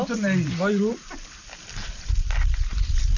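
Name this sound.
frying food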